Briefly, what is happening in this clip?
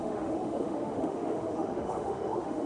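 Aquarium water bubbling and trickling steadily, with a faint steady high whine.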